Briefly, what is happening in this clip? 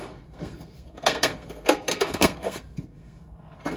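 Foil Pokémon trading card booster pack wrapper crinkling and being torn open by hand.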